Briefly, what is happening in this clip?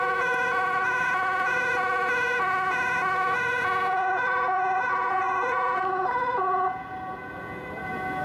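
Two-tone sirens of several fire service vehicles sounding together, their alternating high and low notes overlapping out of step.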